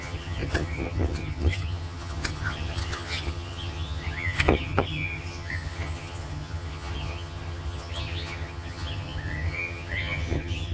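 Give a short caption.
Metal spoon clinking against a ceramic bowl as it stirs a soy sauce and chili dip, in short scattered clicks. Birds chirp throughout over a low, uneven rumble of wind on the microphone.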